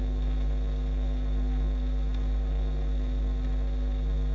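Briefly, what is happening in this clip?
Steady electrical mains hum with a ladder of overtones, picked up by the recording microphone. A few sharp clicks, some in quick pairs, come from keys being struck as numbers are typed into the spreadsheet.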